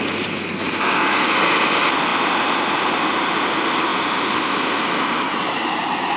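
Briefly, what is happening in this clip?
Jetboil canister gas stove burning at full flame under a pint of water, a steady roaring hiss.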